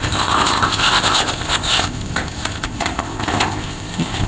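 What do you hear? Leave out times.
Mountain bike tyres rolling down a rocky trail, crunching and scraping over rock and grit, with scattered sharp clicks over a steady noisy rush.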